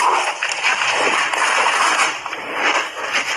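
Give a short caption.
Close-up chewing and crunching of a mouthful of frozen block ice coated in milk powder: a dense, irregular run of crisp crunches.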